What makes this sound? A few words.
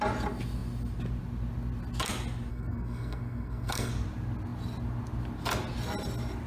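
speed square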